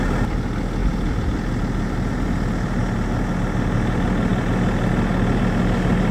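Car driving across a field, its engine running with a steady, even low hum, heard from inside the car.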